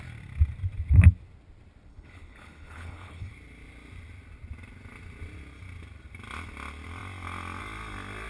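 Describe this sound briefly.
Dirt bike engines on a trail, running low.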